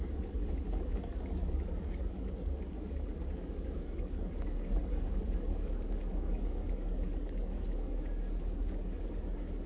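Steady low rumble of a car driving along an open road: tyre and engine noise heard from inside the cabin.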